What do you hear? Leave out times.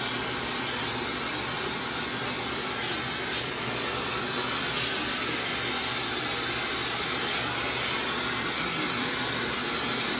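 Flameworking torch flame hissing steadily as it heats a glass piece held on a glass lathe, with a few faint ticks now and then.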